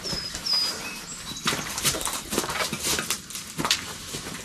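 Freshly sawn 2x6 lumber boards knocking and clattering as they are lifted off a stack and carried: a series of irregular sharp wooden knocks.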